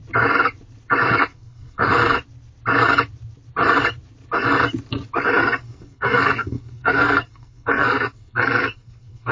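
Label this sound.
barn owl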